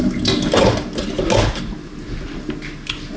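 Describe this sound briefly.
Kitchen clatter: several knocks of dishes and utensils set down and handled.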